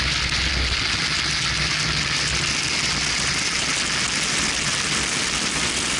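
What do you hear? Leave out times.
BMW 1M driven at track speed, heard from a camera mounted outside the car: a loud, steady rush of wind over the microphone over the low, steady note of its twin-turbo straight-six.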